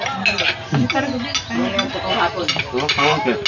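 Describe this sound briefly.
Overlapping chatter of several people at a meal, with scattered clinks and taps of cutlery on plates and dishes.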